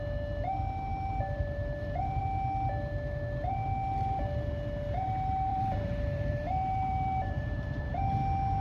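Railway level-crossing warning siren sounding a steady two-tone hi-lo alarm, its high and low notes switching about every three-quarters of a second, the signal that a train is approaching. A low rumble runs beneath it.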